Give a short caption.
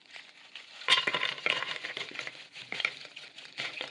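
Crispy fried potato sticks tumbling off one plate onto another, a dense run of light crisp clatters and crackles.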